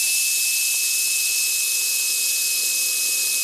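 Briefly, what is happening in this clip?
Handheld electric drill boring a hole through steel, running steadily with a high whine.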